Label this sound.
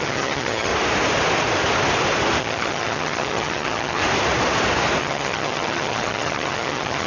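waterfall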